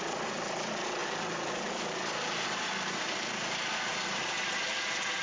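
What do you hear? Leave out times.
Eurocopter EC135 air-ambulance helicopter running up and lifting off.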